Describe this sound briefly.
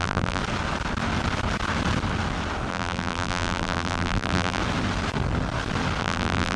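Motocross bike engine running steadily, muffled and mixed with wind rumble on the camera microphone.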